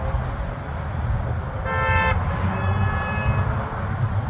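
A vehicle horn toots twice, a short blast about two seconds in and then a longer one, over a steady low rumble.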